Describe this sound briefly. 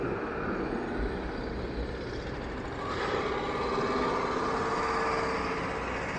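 City street traffic noise with a large vehicle passing.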